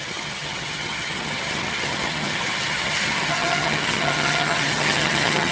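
J & F Howard 'Farmers Engine' steam ploughing engine at work, a steady noisy rush that fades in from silence and grows louder. Two short, faint high tones sound a little past halfway.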